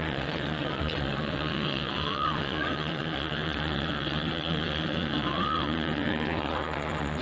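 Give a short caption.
Indian Railways electric locomotive approaching along the platform, a steady low hum and rumble.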